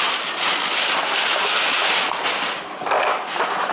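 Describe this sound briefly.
Clear plastic blister packaging crinkling and crackling as it is handled.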